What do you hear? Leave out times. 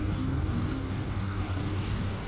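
Large truck engine running steadily at idle close by.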